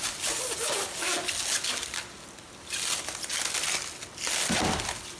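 Crinkling and rustling of a wrap being pulled and pressed over a bowl to cover it, in irregular bursts with the loudest rustle about five seconds in.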